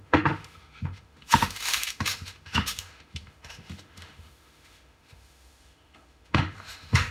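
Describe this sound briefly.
Baking paper rustling and crinkling as hands fold and smooth it around a slab of dodol, in long stretches with short pauses.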